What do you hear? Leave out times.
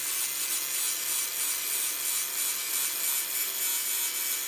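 Angle grinder with a coarse DeWalt grinding disc rough-grinding a MIG weld bead down flush on steel sheet metal: a steady, loud grinding rasp over the motor's steady whine.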